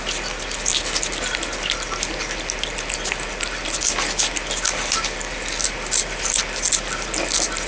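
A cat licking and chewing paste from a squeeze-tube treat held to its mouth: irregular wet lapping and smacking clicks, several a second.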